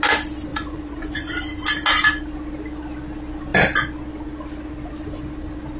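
A few light clinks and knocks of a steel plate against a steel pot as fried dahi bhallas are dropped into it, with a faint steady hum beneath.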